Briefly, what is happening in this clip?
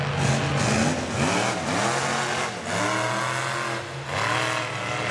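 A mud-bog pickup truck's engine running hard under heavy throttle as it churns through deep mud. The engine's pitch climbs and falls several times with the revs.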